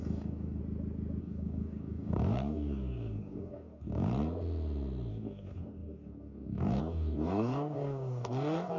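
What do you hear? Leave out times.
Mazdaspeed MX-5 Miata's turbocharged 1.8-litre four-cylinder revving.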